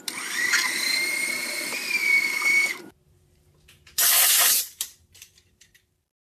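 Milling-machine spindle driving a twist drill into an aluminium connecting rod: a steady cutting sound with a thin high tone, stopping abruptly about three seconds in. About a second later comes a short, loud hiss of air blowing the chips off the work.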